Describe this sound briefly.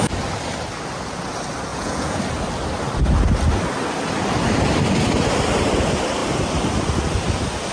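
Sea waves breaking and washing over a rocky shore, swelling and ebbing a few times, with wind noise on the microphone.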